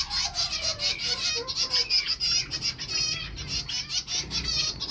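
A flock of finches, mostly zebra finches, calling and chirping continuously, with many short, high, overlapping calls.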